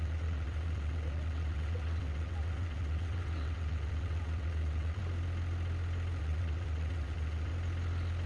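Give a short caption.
A motor running steadily, a loud unchanging low hum.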